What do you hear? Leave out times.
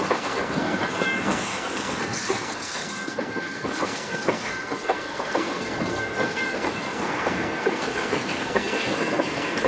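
Freight train of tank cars rolling past at trackside: steel wheels clicking over the rail joints as the cars rumble and rattle steadily, with a thin steady high tone running underneath.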